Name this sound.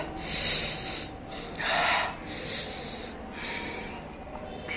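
breathing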